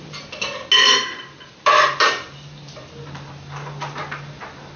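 Metal cookware clanking: a sharp ringing clink about half a second in, then two more ringing clinks around one and a half seconds in, over a faint steady low hum.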